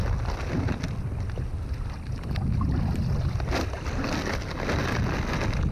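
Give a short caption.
Wind buffeting an action camera's microphone out on the open sea, with repeated sharp crackles and knocks from a plastic bag and gear being handled on a kayak.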